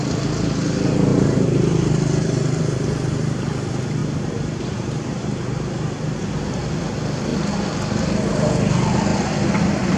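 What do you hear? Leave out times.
Motor vehicle engines running with road traffic passing, a steady low hum that swells louder a few times.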